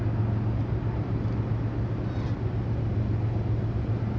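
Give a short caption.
A flock of sandhill cranes calling.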